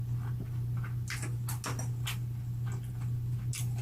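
A person eating bread: scattered small clicks and crackles of mouth and bread, bunched together a little over a second in and again near the end, over a steady low hum.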